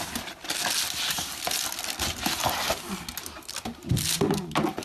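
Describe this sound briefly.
Cardboard boxes handled and opened by hand: flaps rustling, scraping and crinkling, with scattered knocks and a couple of louder thumps.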